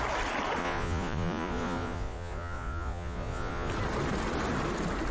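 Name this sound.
ocean waves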